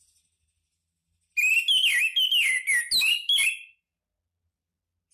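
Orange-headed thrush singing: a loud phrase of about two and a half seconds made of quick, rich whistled notes that sweep up and down. A faint, thin, high-pitched sound comes just before it, and again at the very end.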